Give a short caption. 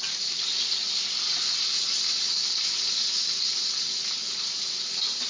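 Lemon slices sizzling in hot olive oil in a stainless steel frying pan, a steady hiss that slowly grows louder.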